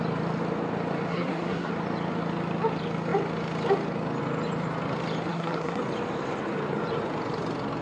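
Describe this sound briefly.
Small farm tractor's engine running steadily as it pulls a mounted plough through soil on a slope.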